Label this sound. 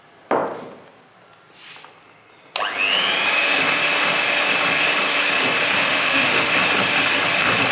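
hand mixer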